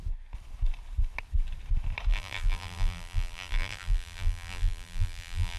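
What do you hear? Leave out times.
Mountain bike rolling fast over a bumpy dirt singletrack, heard from a chest-mounted camera: a stream of low, irregular thumps as the bike and camera jolt over the ground.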